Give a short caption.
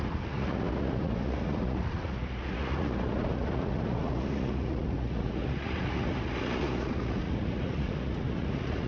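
Wind buffeting the microphone over the steady hiss of sliding down a snow run.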